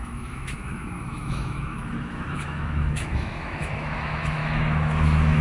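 A motor vehicle's engine hum and tyre noise getting steadily louder as it approaches, loudest near the end as it passes close by.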